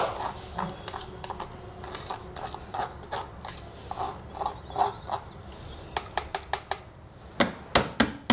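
A knife scraping and tapping against a metal strainer as spinach-and-tomato pulp is worked through it to strain the juice, with a quick run of sharp metallic taps about seven and a half seconds in.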